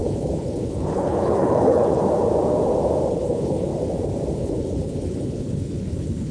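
A low rushing noise like a whoosh effect, swelling twice and slowly fading, with a few faint knocks starting near the end.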